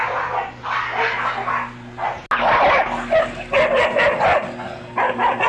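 Askal street dogs fighting: a rapid, continuous run of harsh barking, growling and yelping bursts, broken briefly about two seconds in.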